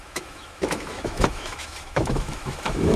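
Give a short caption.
Scattered knocks, taps and scraping from a Mastercool evaporative cooler's housing being handled and shifted in its wall mount.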